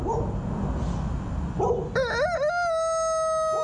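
Brahma rooster crowing once on command. Its crow starts with a wavering opening about halfway in, then holds one long steady note that cuts off shortly before the end.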